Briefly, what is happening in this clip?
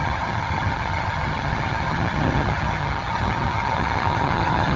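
A Versatile 2375 four-wheel-drive tractor's 375-horsepower diesel engine runs steadily.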